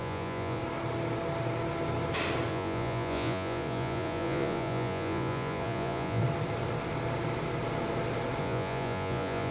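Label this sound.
machinery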